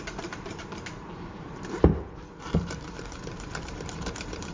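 Pancake batter being beaten by hand in a metal bowl, the utensil ticking rapidly against the bowl, with two louder knocks a little past one and a half and two and a half seconds in.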